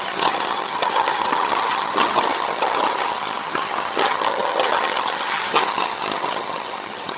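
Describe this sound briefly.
Tennis balls struck by rackets and bouncing on the court, sharp pops at irregular intervals, inside an inflatable tennis dome.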